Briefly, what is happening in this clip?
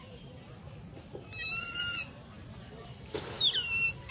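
Baby long-tailed macaque crying.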